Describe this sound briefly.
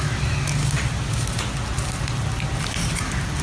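Light scattered clicks and rustles of ribbon strips and a metal paper clip being handled as ribbon is woven into a ketupat, over a steady low hum.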